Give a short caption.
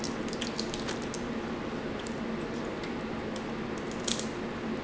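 Boiled crawfish and blue crab shells being cracked and peeled by hand: scattered small crackles and clicks.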